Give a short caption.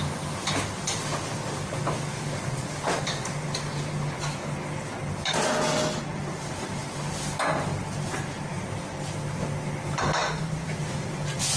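Cooking utensils clinking and scraping against pots and pans while a dish is stirred on the stove.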